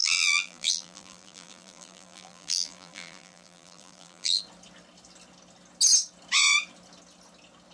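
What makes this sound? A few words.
macaw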